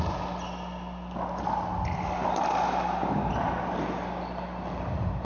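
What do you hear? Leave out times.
Racquetball rally.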